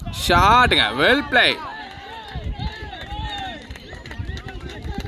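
A cricket bat striking a leather ball with one sharp crack just after the start, then about a second later loud shouts from players and onlookers, followed by several voices calling out at once as the shot runs away for a boundary.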